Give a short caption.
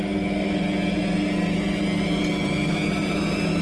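Motor-driven neodymium magnet rotor spinning beside a water-filled copper pipe in a magnetic induction heater, running with a steady hum.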